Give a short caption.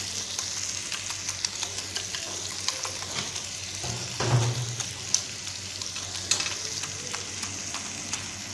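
Brains in tomato masala frying in oil on a wide metal tawa, sizzling steadily while a masher and spoon stir and press them, with light scrapes and ticks against the pan.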